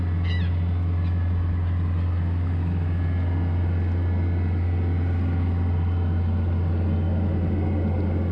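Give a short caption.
A Yamaha 90 hp four-stroke outboard runs steadily as a low, even drone while it tows a shrimp trawl net.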